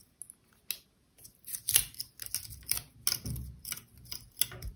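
Thin enamelled copper magnet wire being pulled off a small plastic transformer bobbin and wound by hand onto a plastic tube: light, irregular clicks, scrapes and rustles of wire and plastic. The sound is sparse for about the first two seconds and busier after, with a few soft knocks.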